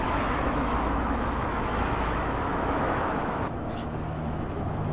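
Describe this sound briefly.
A car running.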